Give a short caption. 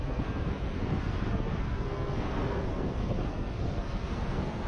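Pacific Ocean surf washing steadily onto a beach, with wind buffeting the microphone.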